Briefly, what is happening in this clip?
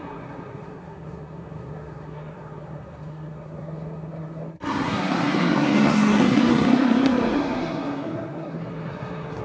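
Giant-scale RC Hawker Tempest's Moki 250 cc radial engine in flight, making four fly-by passes.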